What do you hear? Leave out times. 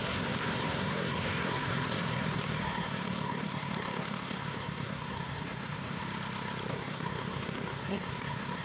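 Cessna 150's four-cylinder Continental O-200 engine running at low power while taxiing on grass.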